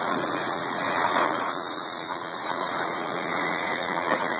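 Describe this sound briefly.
Several electric RC dirt oval race cars running, their motors giving a high-pitched whine that rises and falls as they speed up and slow through the turns, over a steady haze of noise.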